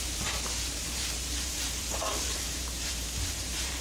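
Wooden spatula stirring sticky syrup-glazed dried anchovies around a nonstick frying pan, with a faint, soft sizzle from the pan on gentle heat and a few light scrapes.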